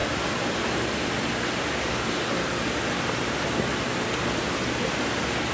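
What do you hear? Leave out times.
Steady rushing water noise inside a large seawater fish tank, from its water circulation and aeration.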